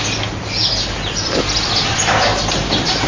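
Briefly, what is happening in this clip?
Birds chirping now and then in the background, short high calls scattered through, with a few faint clicks.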